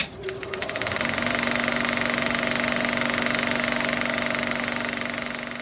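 Film projector starting up and running: a rapid, steady mechanical clatter over a hum that rises and settles in pitch during the first second as the motor comes up to speed, then fades out near the end.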